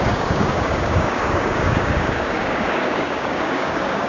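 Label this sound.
river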